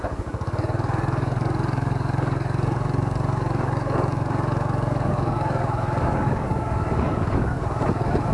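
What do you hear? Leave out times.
Motorcycle engine running steadily while riding.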